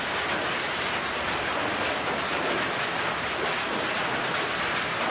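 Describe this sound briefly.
Steady rain falling on a corrugated metal roof: a dense, even hiss of countless small drop ticks.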